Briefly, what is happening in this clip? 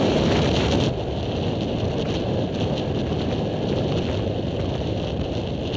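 Cruiser motorcycle engine running at road speed with wind rushing over the bike-mounted microphone.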